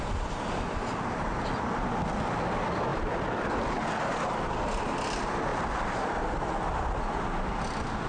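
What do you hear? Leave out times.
Road traffic on a busy city street.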